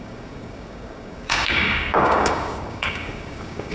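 Snooker balls at play: the cue tip strikes the cue ball about one and a half seconds in, followed by a run of sharp clicks and a louder knock as the balls collide and the pink is potted. About five distinct clicks over a second and a half in a quiet arena.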